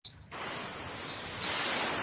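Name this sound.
hiss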